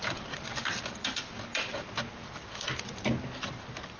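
Scattered light clicks and ticks of plastic HID wiring-harness connectors and cables being handled and plugged together, male to female.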